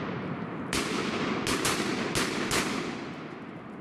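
Shotguns firing at ducks: five shots in under two seconds, starting about a second in, each with a long rolling echo through the timber that fades near the end.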